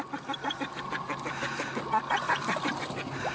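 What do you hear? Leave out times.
A dog whining and yipping excitedly, many short cries in quick succession, over a steady low hum.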